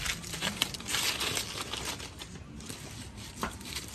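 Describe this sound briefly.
Thin dry sticks rustling and snapping as they are handled and pushed into a small wood-fired clay stove, with the fire crackling.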